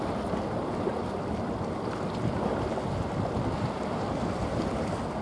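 Steady wind rumble on the microphone over the wash of water.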